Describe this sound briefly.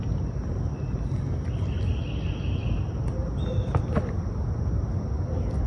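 Insects calling: a steady high drone.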